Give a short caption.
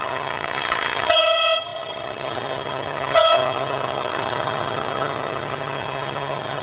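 Diesel locomotive approaching with a train of coaches.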